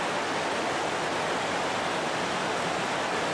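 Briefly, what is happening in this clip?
Steady rushing of a river, an even noise with no breaks.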